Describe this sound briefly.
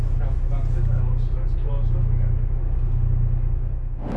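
Coach's diesel engine running as it manoeuvres, with the hiss of air brakes.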